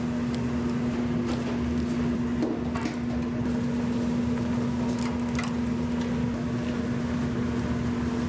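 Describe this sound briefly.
A machine's motor humming steadily at one pitch, with scattered sharp clacks and knocks over it.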